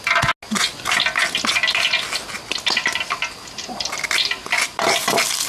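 Food-preparation clatter: sharp taps in a stone mortar about twice a second, then a busier run of clinks, knocks and scraping from cooking utensils, with a louder knock or two near the end.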